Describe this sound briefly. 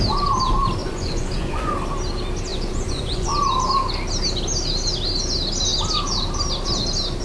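Many small birds chirping in quick short calls.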